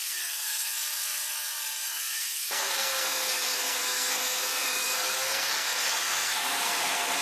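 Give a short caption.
Table saw ripping a redwood board into strips: a steady high-pitched blade whine that changes tone abruptly a few times between passes.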